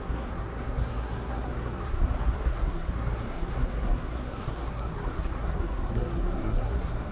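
Wind buffeting the microphone outdoors, a steady uneven low rumble with irregular gusty peaks. Faint high chirps come twice, in short runs of three.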